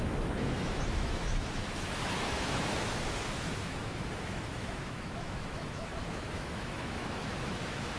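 Small waves washing onto a sandy beach: a steady hiss of surf that swells briefly about two seconds in.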